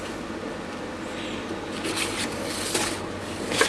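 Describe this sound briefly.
Printed paper sheets rustling as they are handled and leafed through, in a few short bursts.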